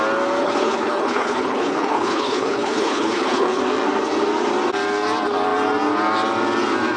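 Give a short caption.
Several World Superbike racing motorcycles at racing speed, their engines revving hard, pitch climbing through the gears and dropping on downshifts, overlapping one another. The sound switches abruptly a couple of times.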